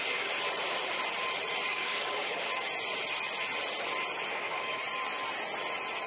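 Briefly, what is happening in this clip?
Wet-and-dry vacuum's motor running steadily with a constant whine, with a brush scrubbing the wet carpet.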